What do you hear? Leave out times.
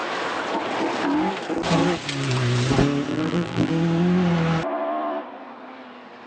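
Rally car engines at high revs on a gravel stage. One car builds up and passes close, loud, with tyre and gravel noise and the engine note rising and falling through gear changes.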